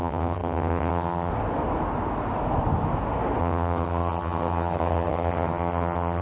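Steady noise of cars and lorries passing close by on a busy dual carriageway, tyres and engines blending into one continuous sound.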